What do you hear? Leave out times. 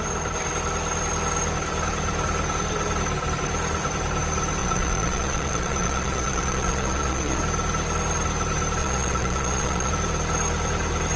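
Mini Cooper's engine idling steadily, with a thin, steady high whine over it.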